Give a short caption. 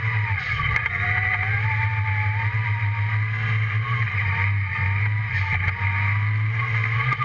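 Redline Revolt off-road buggy's engine running while driving a dirt track, its pitch rising and falling with the throttle, with a few knocks from bumps.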